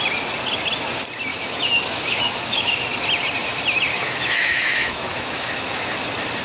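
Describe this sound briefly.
Birds chirping in short, quick, repeated calls over steady outdoor background noise.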